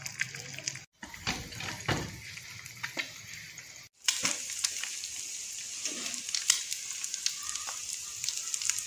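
Eggs frying in hot oil in a frying pan: a steady sizzle with scattered crackling pops. The sound breaks off briefly twice, about a second and a half and four seconds in.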